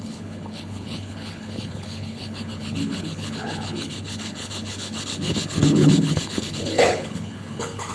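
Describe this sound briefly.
Coloured pencil shading quickly back and forth on paper: a fast, even, scratchy rubbing, over a steady low hum.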